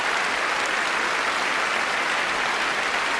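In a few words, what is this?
applause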